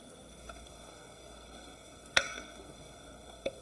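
Forks clinking against dinner plates while eating: one sharp clink about two and a half seconds in and a lighter one about a second later, over quiet room tone.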